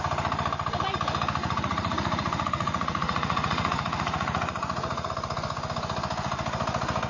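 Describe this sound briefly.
Kuliglig (two-wheel hand tractor) with its small single-cylinder engine running steadily with a fast, even beat as it tills a muddy rice paddy.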